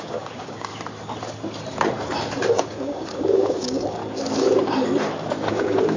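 Domestic pigeons cooing, several low coos overlapping from about one and a half seconds in, with scattered light clicks and knocks from the plastic crate being handled.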